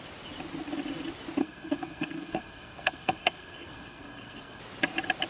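Small metal clicks and light scraping as hand tools work on the mechanism of an Edwards Adaptabel school bell: a scraping sound for the first couple of seconds, three sharp clicks about three seconds in, and a quick run of clicks near the end.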